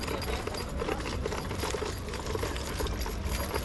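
Scooter riding over pavement: a steady low wind rumble on the microphone, with a continuous light rattling and clinking from the scooter.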